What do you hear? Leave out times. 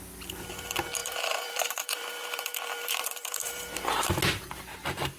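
Small machine screws and a screwdriver clinking against the sheet-metal case of a switching power supply and the tabletop as the cover screws are taken out: a scattering of sharp metallic clicks and taps.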